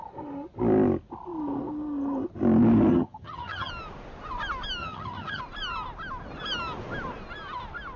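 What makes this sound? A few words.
cattle, rhino, gull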